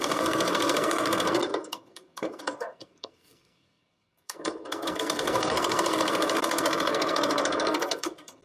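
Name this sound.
sewing machine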